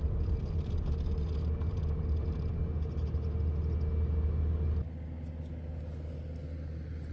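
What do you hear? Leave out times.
Engine of a Bobcat machine running steadily, heard from the operator's seat while it drives.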